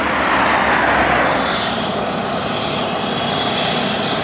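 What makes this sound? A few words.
jet engine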